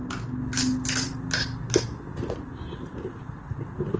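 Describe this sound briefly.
Crisp, hollow pani puri shells cracking and crunching.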